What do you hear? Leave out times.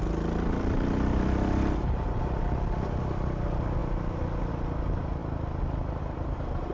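Royal Enfield Bullet 500's single-cylinder four-stroke engine and exhaust pulling on the road, its pitch rising and dropping back several times as it accelerates through the gears, with bursts of wind noise.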